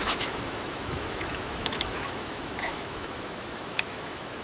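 Knife and fork cutting grilled meat on a plastic board: a few light, scattered clicks and scrapes of the cutlery.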